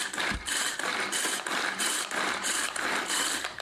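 Pull-cord plastic hand chopper with three stainless steel blades, worked with quick repeated pulls of the cord. Each pull spins the blades inside the plastic bowl as they chop eggplant, a couple of strokes a second.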